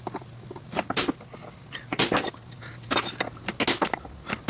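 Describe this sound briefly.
A center punch being struck into marked hole locations on flat bar stock, enlarging the punch divots to guide a drill bit.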